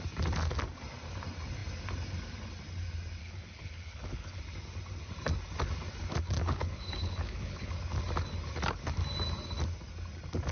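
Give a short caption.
Mountain bike descending a dirt trail: a steady low rumble of wind and tyres, with frequent knocks and rattles as the bike hits bumps and roots.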